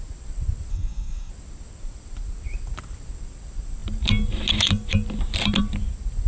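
A quick cluster of sharp metallic clicks and clacks about halfway through, three of them loud, as the Seneca Eagle Claw .25 air rifle's action is worked between shots.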